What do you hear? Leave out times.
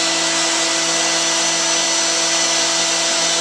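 Small shop vacuum running steadily with a high whine, its hose nozzle sucking dust out of a desktop computer's CPU cooling fan and heatsink.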